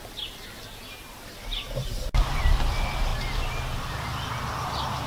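Outdoor ambience: small birds chirping in short, scattered calls. About two seconds in, the sound changes abruptly and a steady low rumble joins, louder than before, with the birds still heard over it.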